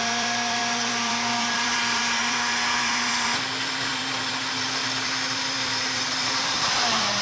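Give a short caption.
Countertop blender motor switching on abruptly and running, blending frozen fruit, bananas, raspberries, frozen yogurt and juice into a thick smoothie.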